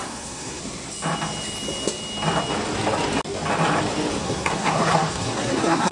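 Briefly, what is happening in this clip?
Multihead weigher running on a biscuit packaging line.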